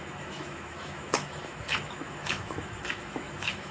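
Close-miked chewing of a mouthful of steamed white rice: a string of sharp, wet mouth clicks and smacks, about one every half second, starting a little over a second in, the first one loudest. A low steady hum runs underneath.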